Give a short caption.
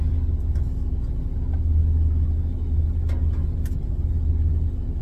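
Steady low rumble of an idling truck engine, heard from inside the sleeper cab.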